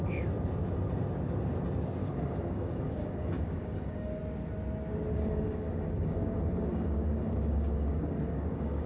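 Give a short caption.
ÖBB class 1016 electric locomotive running along the track, heard inside the driver's cab: a steady low rumble of running noise.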